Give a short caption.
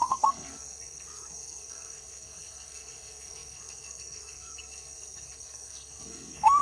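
Zebra dove (perkutut) cooing.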